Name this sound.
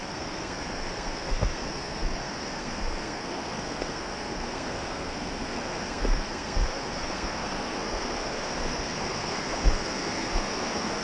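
creek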